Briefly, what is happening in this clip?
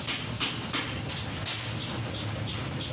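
Forge shop power press running with a steady low hum, under irregular sharp metallic clanks of tools and steel on the die during hot forging.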